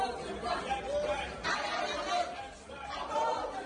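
Many voices talking at once: a crowd of students chattering.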